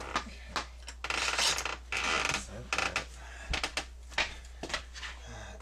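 Handling noises around a screen door: several sharp knocks and clicks, with two short rustling or hissing bursts a little over half a second in.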